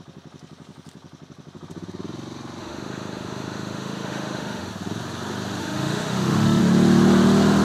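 Quad (ATV) engine idling with an even low pulse, then revving up from about one and a half seconds in as the quad ploughs through deep mud and water, with churning and splashing. It is loudest near the end, as the engine labours with the quad sunk in the mud.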